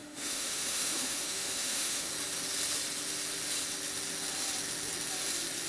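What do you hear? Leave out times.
Lego Technic motor and gear train running steadily, driving a scissor lift under a model car, with a high whirring hiss.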